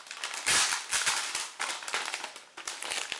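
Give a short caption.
A thin plastic foil LEGO polybag being torn open and crinkled in the hands.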